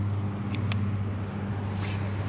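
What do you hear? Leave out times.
Road traffic noise: a steady hiss of passing traffic.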